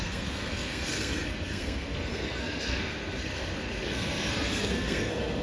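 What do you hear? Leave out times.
Covered hopper cars of a freight grain train rolling steadily past: a continuous low rumble of steel wheels on rail.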